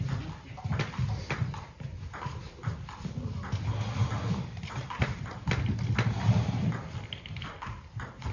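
Table tennis rally: a celluloid-type ball ticking sharply off bats and the tabletop at an irregular pace, over a low background rumble.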